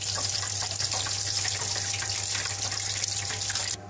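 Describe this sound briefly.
A steady low electrical hum of kitchen equipment.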